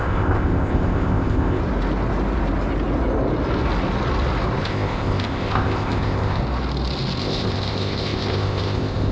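Automatic car wash running over a car, heard from inside the cabin: a loud, steady rushing with a deep rumble, and a higher hiss that swells for a couple of seconds near the end.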